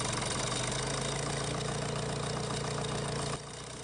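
Nuffield tractor engine running steadily under way, heard close to its upright exhaust stack. Its level drops suddenly about three and a half seconds in.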